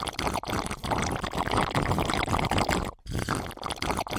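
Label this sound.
stream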